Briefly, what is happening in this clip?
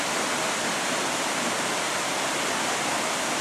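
Whitewater river rapids rushing steadily and loudly, an even wash of churning water.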